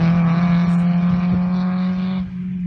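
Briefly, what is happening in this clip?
Rally car engines revving hard as the cars drive through a stage, with several bursts of high revs and gear changes and a steady low engine drone underneath.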